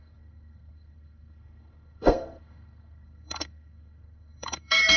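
A dull thud about two seconds in, then a few sharp clicks, then near the end a metallic clang that rings on for over a second.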